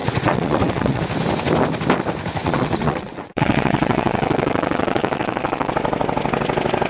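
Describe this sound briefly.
Boeing CH-47 Chinook tandem-rotor helicopter flying at low level.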